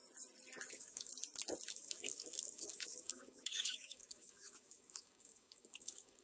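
Battered fish frying in hot oil in a small camping pan: a faint sizzle of scattered crackles and pops, with a louder pop about three and a half seconds in.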